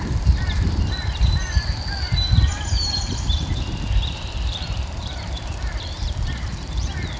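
Wild birds calling in the background: a short chirping note repeated about twice a second that stops about two and a half seconds in, with a few higher whistled notes over it, all above a low rumble.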